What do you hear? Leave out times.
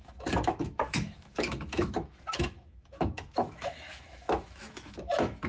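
Irregular metallic clanks, knocks and scrapes of a Honda CR-V's rear strut and coil spring assembly being handled and worked into position by hand.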